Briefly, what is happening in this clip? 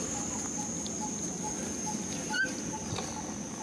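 Outdoor ambience of a steady high-pitched insect drone.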